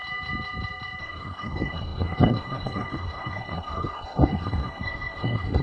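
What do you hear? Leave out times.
Level-crossing warning bells ringing steadily.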